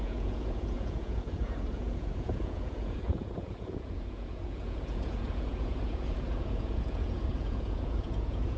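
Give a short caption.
Wind buffeting the microphone: a steady low rumble with a faint hiss over it, unchanging throughout.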